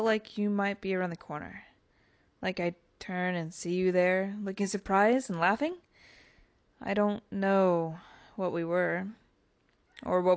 Speech > Solo speech
“If You’re Still Listening” (romantic / vulnerable / soft love confession)
A quiet, emotional love confession delivered like a late-night voice message. Ideal for romantic performances, soft narration, or poetic audio storytelling. Script: Hey. I don’t know if you’ll even hear this. I know it’s late. I just… I was walking home, and I passed that corner café—the one you liked, with the string lights that never quite worked. And for a second, it felt like you might be around the corner. Like I’d turn and see you there, looking surprised. Laughing. I don’t know what we were, or what we’re supposed to be now. But I miss you. Not in that desperate, please-come-back way. Just… I miss the way you saw the world. I miss how quiet felt full with you around. I don’t need you to say anything. I’m not expecting anything. But if you’re still listening… Just know: You mattered. You still do.